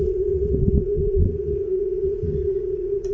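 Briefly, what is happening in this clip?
A church bell of a small electric carillon (Paccard, 2007) ringing out after a strike: one low, pure note that sustains and slowly fades.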